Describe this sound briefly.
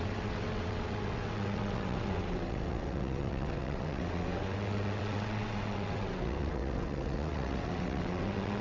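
Paramotor engine and propeller running close to the microphone.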